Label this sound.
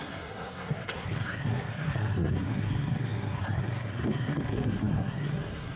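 motorcycle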